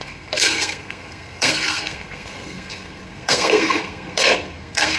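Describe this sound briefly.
Spatula scraping and tossing squid pieces in a metal wok during stir-frying: about six sharp scrapes at uneven intervals, with the food sizzling between them.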